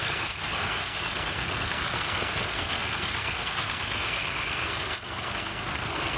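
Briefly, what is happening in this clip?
Fordson Model N tractor's engine running steadily under load as it pulls a plough through stubble.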